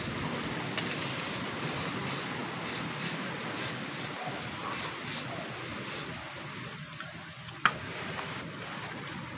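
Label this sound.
spray can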